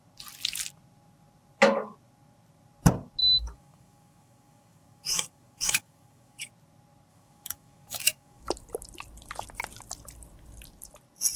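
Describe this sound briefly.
Close-up handling sounds of a lipstick being taken apart: a metal spatula scraping the lipstick, and sharp clicks and taps of the plastic and metal tube parts.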